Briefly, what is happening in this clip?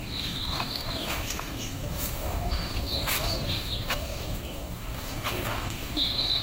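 A bird calling.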